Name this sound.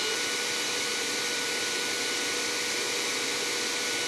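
table saw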